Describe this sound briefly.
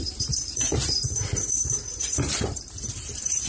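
Bengal kittens scampering and pouncing on a tile floor: many scattered light thumps and taps, with the rustle of a shiny wand toy and brief animal cries now and then.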